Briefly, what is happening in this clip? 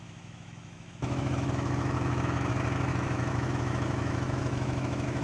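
Small engine-driven water pump running steadily while pumping out a pond.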